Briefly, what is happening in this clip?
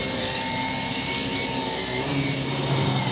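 Miele Duoflex HX1 cordless stick vacuum running on thick Saxony plush carpet with its electric brush head.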